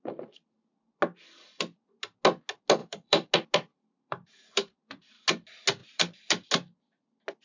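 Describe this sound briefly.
Small magnetic balls clicking sharply as they snap onto one another, in quick runs of clicks.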